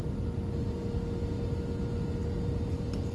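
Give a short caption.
Cabin noise inside an Airbus A320 airliner during its descent to land: a steady low rumble of engines and airflow with a constant hum over it.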